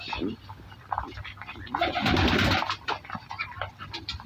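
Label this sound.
pigeon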